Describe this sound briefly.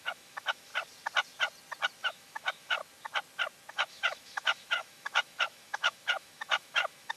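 Caged male red-legged partridge decoy calling.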